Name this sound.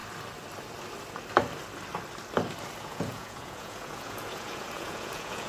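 frying pan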